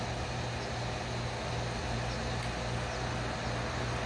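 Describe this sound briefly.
Steady low machine hum holding one pitch.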